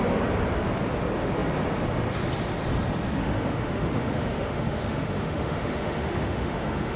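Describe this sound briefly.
Twin-engine Airbus jet airliner at takeoff power.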